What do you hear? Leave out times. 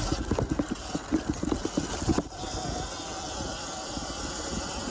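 Sur-Ron Ultra Bee electric dirt bike ridden over a rough dirt trail, heard from a handlebar-mounted camera: a steady low rumble of wind and trail noise with irregular knocks and rattles as the bike goes over bumps.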